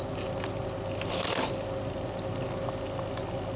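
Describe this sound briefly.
Crisp Doritos tortilla chips being bitten and chewed.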